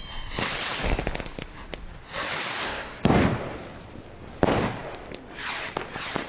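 Firework rockets going off: a rising whistle as a rocket climbs, then a string of loud bangs and crackling bursts as the rockets break in the sky.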